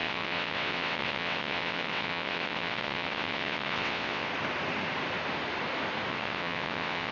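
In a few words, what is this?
rain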